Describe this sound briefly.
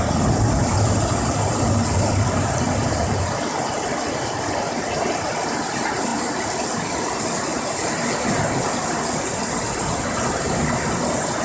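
Heavy rain pouring steadily, with thunder.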